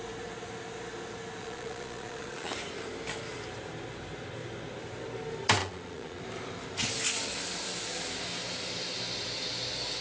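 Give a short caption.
Toilet in a Long Island Rail Road M7 railcar restroom being opened and flushed: the lid clacks up, a couple of sharp knocks, and bursts of water hissing into the stainless steel bowl. A steady hum of the railcar runs underneath.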